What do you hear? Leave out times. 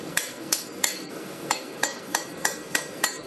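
Hand hammer striking red-hot steel on a Cavalry anvil, drawing out a kukri blade forged from a farrier's rasp.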